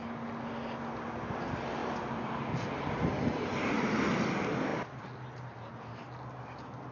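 Garbage truck engine running on a city street; its noise builds over a few seconds, then drops off sharply about four and a half seconds in, leaving a lower steady hum.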